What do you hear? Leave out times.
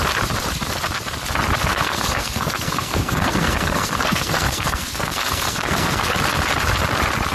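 Roar of Niagara Falls and its wind-blown spray, heard over wind buffeting the microphone.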